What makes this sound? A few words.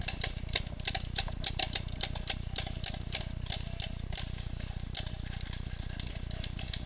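paintball marker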